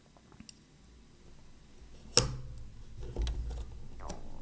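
Small metal clicks and handling noise from a folding knife being pressed together by hand, its handle half pushed down over the pivot and standoffs, with one sharper click about two and a half seconds in. The handle half is not seating fully and stays a little raised at the pivot.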